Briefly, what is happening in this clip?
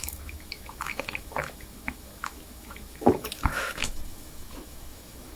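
Close-up eating sounds of a double chocolate chip brownie being bitten and chewed: soft sticky mouth sounds and many small crumbly clicks.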